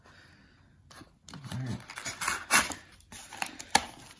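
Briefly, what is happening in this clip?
A cardboard box of aluminium coffee capsules being handled as a capsule is pulled from its tray: rustling and a few sharp clicks.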